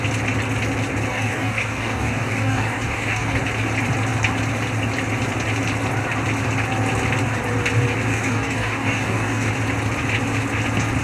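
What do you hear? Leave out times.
Steady rain: an even hiss of falling water with faint, close drop ticks, over a low steady hum.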